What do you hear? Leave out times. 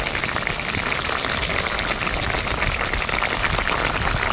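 A pot of stew boiling hard over a wood fire: a dense, rapid bubbling and popping as the gravy cooks down.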